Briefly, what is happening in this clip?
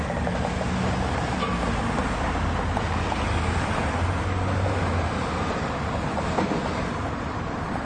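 Street traffic around a light-rail tram stop: bus and car engines running and vehicles passing in a steady din.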